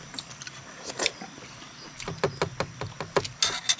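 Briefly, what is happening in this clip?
Small clicks, taps and scrapes of food and eating utensils being handled.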